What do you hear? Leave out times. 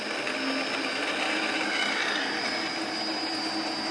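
Old Enterprise metal lathe being started.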